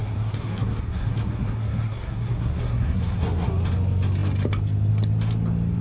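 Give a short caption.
A truck engine idling steadily with a low, even hum.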